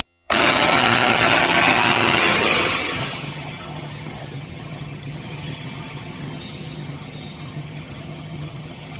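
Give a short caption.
A drag-racing motorcycle's engine is revved hard and held at high revs.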